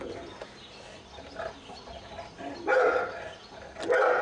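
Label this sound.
dog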